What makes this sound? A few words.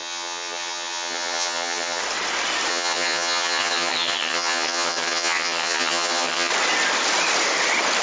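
stream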